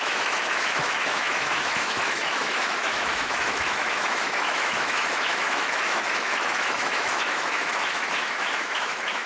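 Audience applause: a large crowd clapping steadily, thinning slightly near the end so that single claps stand out.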